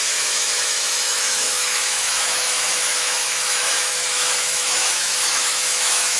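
Sun Joe 3200 electric pressure washer spraying a high-pressure jet of water onto concrete: a steady hiss of the spray striking the surface, with a faint steady hum underneath.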